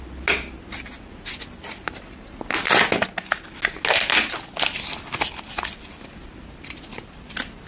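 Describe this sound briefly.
Hands crinkling and tearing a thin wrapper and handling a plastic Kinder Joy toy capsule, with a string of short rustles and sharp plastic clicks as the capsule is worked open.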